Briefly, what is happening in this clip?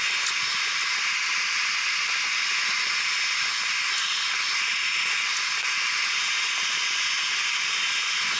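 Steady hiss with a few scattered light clicks.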